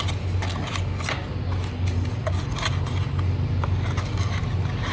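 A stack of Pokémon trading cards being handled and flipped through by hand: scattered light clicks and rustles of the cards, over a steady low hum.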